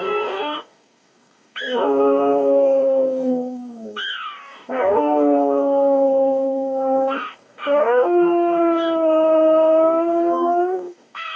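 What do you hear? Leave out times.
A husky howling and "talking".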